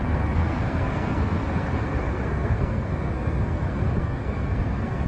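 Steady rushing of water at a waterfall.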